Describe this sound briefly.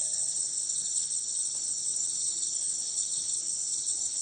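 Night rainforest insect chorus: a steady, dense high-pitched trilling from many insects.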